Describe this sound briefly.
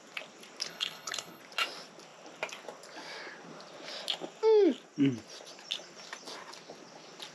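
Scattered short clicks and wet smacks of someone chewing and eating.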